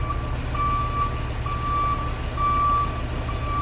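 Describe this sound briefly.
Backup alarm beeping: an even, unbroken run of single-pitch beeps over the steady low rumble of a diesel engine as a 2000 Mack RB dump truck reverses slowly.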